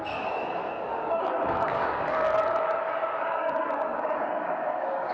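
A volleyball struck with a sharp smack right at the start, then a brief high squeak. Players' voices echo through a large sports hall after it, with another ball thump about one and a half seconds in.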